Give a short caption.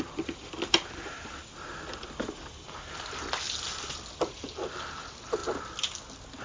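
Hand scrubbing of a soaped-up motorcycle: wet, squishy rubbing with irregular light clicks and taps.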